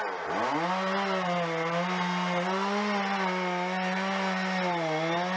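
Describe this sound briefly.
Stihl MS660 two-stroke chainsaw cutting through a large willow trunk at full throttle, its engine note wavering a little under load.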